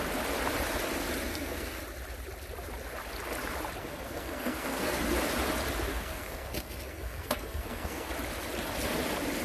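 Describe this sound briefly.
Sea waves breaking and washing on the shore.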